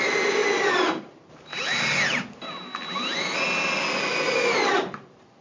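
Cordless drill driving screws at an angle to toenail a wooden stud into the header above, in three runs of the motor whine: the first stops about a second in, a short one follows, and a longer one rises in pitch as it spins up and stops about a second before the end.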